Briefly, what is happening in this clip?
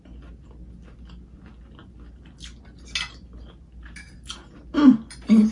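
A person chewing a mouthful of steak and rice close to the microphone, with small mouth clicks and a fork clicking against the plate.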